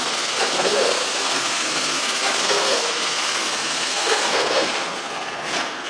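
Multihead weigher and packing machine running: a steady mechanical rush of noise that thins out about four and a half seconds in.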